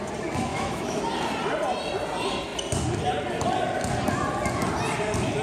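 A basketball bouncing on a hardwood gym floor as it is dribbled up the court, with a steady mix of indistinct voices from players and spectators. The sound is echoing in a large gym.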